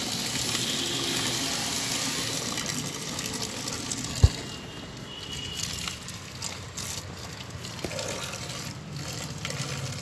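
A thin stream of water from a hose pouring and splashing into the open mouth of a steel bore pipe set in sand. There is a sharp thump a little before halfway, and the pouring is quieter after it.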